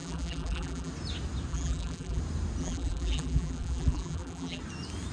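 Small birds chirping: a scattering of short, high chirps that sweep up and down, over a low steady rumble.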